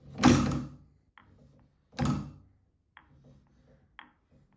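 Strands S32M drill press quill and feed mechanism being worked by hand with the motor off: two short metallic sliding clunks about two seconds apart, then a few light clicks.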